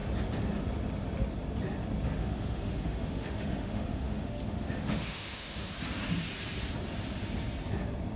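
Steam locomotive running with a steady low rumble, and a burst of hissing steam starting about five seconds in and lasting about two seconds.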